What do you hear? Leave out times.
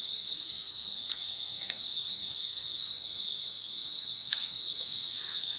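A chorus of crickets trills steadily and without a break in two high-pitched bands. A few brief rustles and clicks come through now and then.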